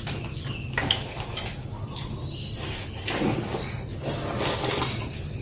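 Chopsticks and spoons clicking and scraping against ceramic bowls as people eat noodles and soup, with a few short noisy sounds in between.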